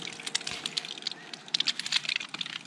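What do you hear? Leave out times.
Crinkling of a wet paper shop towel wiping overflowed coolant from around the expansion tank, many small crackles. Underneath, a faint steady hum from the BMW N52's electric coolant pump, running to bleed air from the cooling system.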